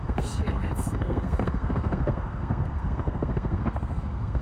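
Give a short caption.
Steady road and wind noise of a car moving at highway speed, heard from inside the car.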